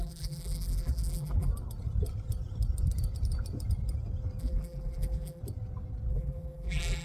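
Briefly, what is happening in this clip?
Light clicks and ticks from a spinning rod and reel being worked while a crappie jig sinks and is retrieved, over a low wind rumble.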